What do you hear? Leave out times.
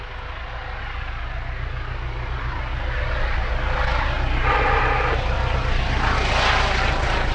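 Airbus Helicopters EC135 P2 (H135) helicopter with twin turboshaft engines, lifting off and climbing away: a steady turbine whine over the low beat of the rotors.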